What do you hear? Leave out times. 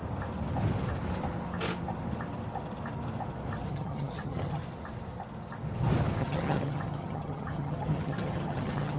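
Scania K360IB coach heard from the driver's cab while driving: steady engine and tyre noise with a light regular ticking.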